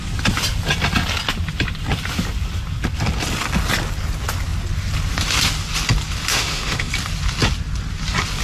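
Long-handled spade digging into dry, rooty soil: irregular sharp chops, scrapes and crunches, with a few louder strikes in the second half.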